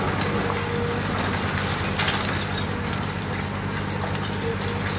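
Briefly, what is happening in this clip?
Caterpillar 340F demolition excavator's diesel engine running steadily while its long-reach jaw works the concrete of a building, with scattered sharp cracks of breaking concrete and falling debris.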